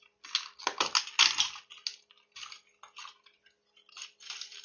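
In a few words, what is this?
plastic packaging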